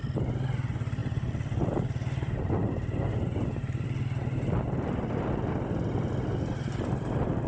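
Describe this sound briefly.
Motorcycle engine running steadily while riding, heard from the rider's seat, with wind and road noise on the microphone.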